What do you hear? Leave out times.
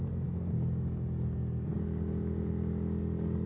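Yamaha Virago XV535's V-twin with a debaffled exhaust, running under way with a deep rumble. Its note dips and climbs again several times.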